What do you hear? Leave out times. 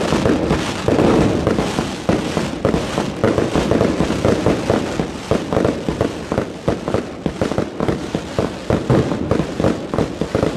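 Aerial fireworks going off in a dense, unbroken barrage of bangs and crackles.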